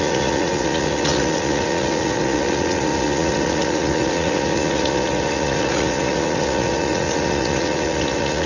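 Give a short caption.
Steady sizzling of maida dough pieces deep-frying in oil on a low flame, with a steady hum beneath it.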